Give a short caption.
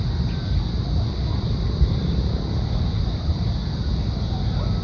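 A steady, unbroken high chorus of insects, like crickets at dusk, over a low steady rumble.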